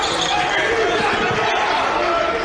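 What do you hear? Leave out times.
Basketball game ambience in a large, sparsely filled gym: faint, distant voices and court noise, with the thuds of the ball being dribbled on the hardwood floor.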